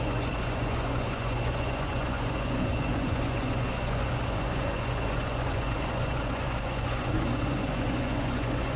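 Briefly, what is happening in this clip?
Engine-driven harvest machinery running steadily: a constant engine drone with a steady high-pitched whine over it.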